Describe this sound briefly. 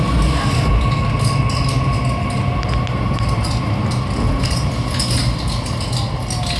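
Running noise inside a local train pulling out of a station: a steady low rumble with a thin, steady whine and scattered clicks and knocks from the wheels and running gear.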